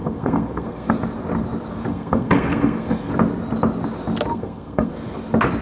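Fireworks going off: irregular sharp bangs and pops, about a dozen, the loudest two near the middle and about three-quarters through, over a steady low hum.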